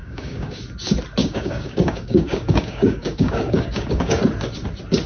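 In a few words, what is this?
footsteps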